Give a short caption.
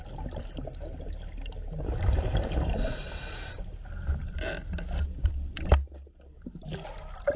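A scuba diver breathing through a regulator underwater.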